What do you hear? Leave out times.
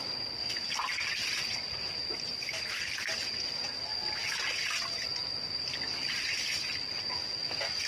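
Hands washing rice in a shallow pan of water.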